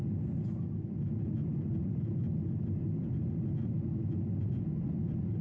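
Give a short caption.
Steady low cabin noise of a Boeing 747 in flight: its jet engines and the rushing air heard from inside the cabin at a window seat.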